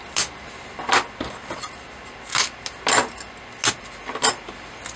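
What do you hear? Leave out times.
Scored, V-cut fibreglass circuit-board panel snapped apart by hand into separate small boards.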